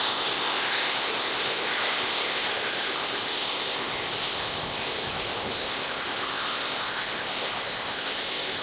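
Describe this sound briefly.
Steady jet-engine noise from an Airbus A340-600's four Rolls-Royce Trent 500 turbofans at taxi power as the airliner taxis.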